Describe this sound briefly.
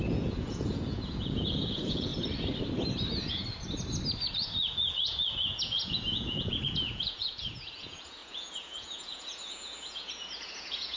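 A chorus of small songbirds chirping and twittering, many short high calls overlapping.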